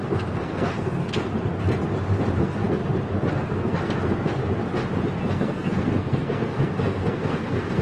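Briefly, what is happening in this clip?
Stainless-steel passenger coaches rolling past, their wheels clicking over rail joints above a steady rumble of wheels on rail.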